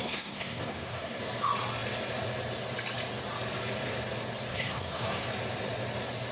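Water pouring in a steady stream into a pot of jasmine rice: the cooking water being added.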